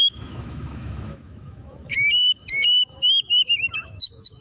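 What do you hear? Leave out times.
Oriental magpie-robin singing in four loud runs of rapid, varied whistles and chattering notes.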